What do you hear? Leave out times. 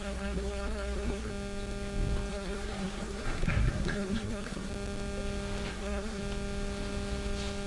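Steady electrical mains hum, with a few faint scattered clicks.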